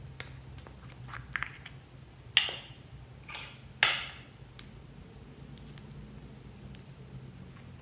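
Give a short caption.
Slime being pressed and squeezed by hand.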